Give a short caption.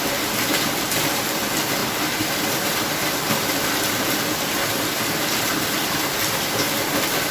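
Steady rain falling: an even, dense hiss with fine ticks of single drops.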